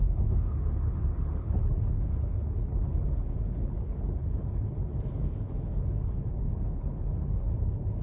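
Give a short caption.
Steady low rumble of a car's road and tyre noise, heard from inside the cabin while driving at highway speed.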